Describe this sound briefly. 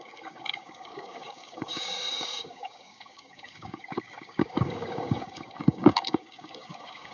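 Underwater sound of a scuba diver breathing through a regulator.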